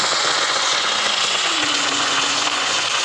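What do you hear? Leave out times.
Chopped bottle gourd (lau) leaves frying in hot oil in an aluminium kadai.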